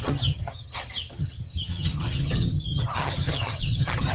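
Chickens in a coop: chicks peeping in many short, falling chirps over a low rumble, with a knock about halfway through.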